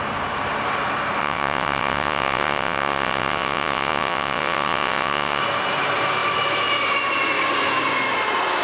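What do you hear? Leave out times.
A multi-unit diesel-electric freight locomotive consist in dynamic braking on a downgrade, approaching and passing: the steady whine of the dynamic brakes over the rumble of the train. The sound grows louder as the units come closer, and the whine drops slightly in pitch as they pass.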